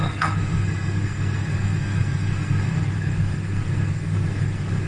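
Steady low background hum, with a single short click about half a second in.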